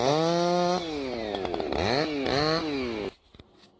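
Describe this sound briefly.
Husqvarna two-stroke chainsaw limbing branches off a downed tree.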